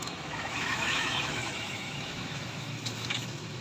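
Vehicle road noise on a wet street: a steady rushing hiss over a low hum, swelling about a second in and easing off again.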